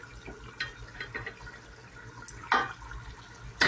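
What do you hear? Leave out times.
Serving spoon clinking against the cooking pot and plate as wet aloo keema curry is ladled out: a few sharp knocks.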